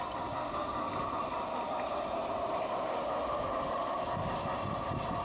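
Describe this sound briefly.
Battery-powered G-gauge model train running along the garden track, its electric motor and gears giving a steady whine.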